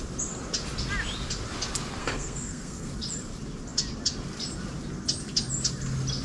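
Birds chirping: many short, high chirps scattered through, over a steady low rumble.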